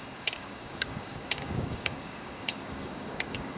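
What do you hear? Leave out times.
Electric train pulling out of a station.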